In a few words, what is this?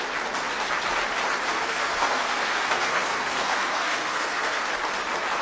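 applause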